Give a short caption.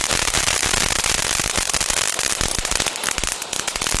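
Small crackling ground fountains (Lesli 'Crackling Vulkane') burning: a steady hiss of sparks peppered with dense crackling pops.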